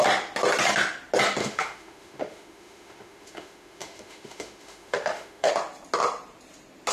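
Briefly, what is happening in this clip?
Plastic speed-stacking cups clicking and clattering in rapid bursts as they are stacked up into pyramids and swept back down during a sport stacking cycle, with short pauses between bursts.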